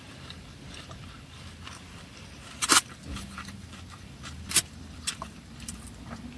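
Eating sounds: a plastic fork clicking and scraping in a styrofoam takeaway box, with quiet chewing and two sharper clicks about two and a half and four and a half seconds in, over a low steady rumble inside the car.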